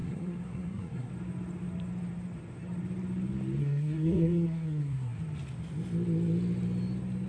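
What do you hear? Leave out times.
An engine running steadily with a low hum.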